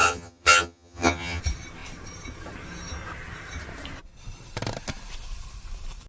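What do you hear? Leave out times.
Crumbly china clay being pressed and crushed.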